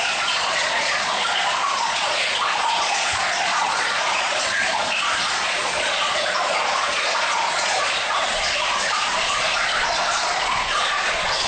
In the Saint-Georges d'Hurtières underground mine, water is quietly flowing.
Saint-Georges-d'Hurtières, France, 8 June 2017, 08:00